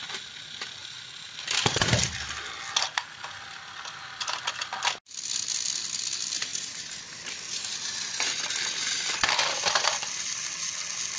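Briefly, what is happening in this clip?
Battery-powered toy train motors and gearboxes whirring and rattling as the locomotives shove each other along plastic track, with sharp plastic clatters as trains bump and fall.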